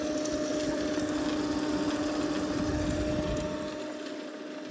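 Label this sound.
cooling fan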